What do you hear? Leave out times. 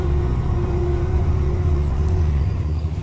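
Diesel engines of a Pesa 730ML diesel multiple unit running as the train rolls slowly underneath: a steady low drone with a steady higher hum over it.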